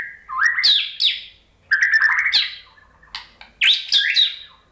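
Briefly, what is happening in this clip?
White-rumped shama (murai batu) singing.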